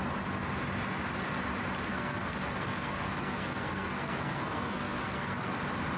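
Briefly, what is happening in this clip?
A steady background drone: an even hiss with a low hum under it, holding at one level with no single event standing out.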